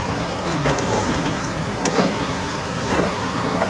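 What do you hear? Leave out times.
Diesel engines of a large excavator and dump trucks running steadily at work.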